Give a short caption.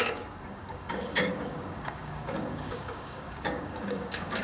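Scattered light clicks and knocks from someone handling a tape measure and working in a cramped spot on a sawmill frame, with a few short low grunts mixed in.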